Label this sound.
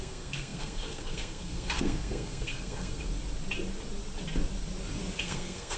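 cat claws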